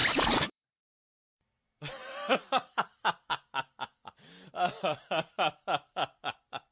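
A snickering laugh, a quick run of short "heh-heh" pulses about four a second, starting about one and a half seconds in after a sudden cut to dead silence.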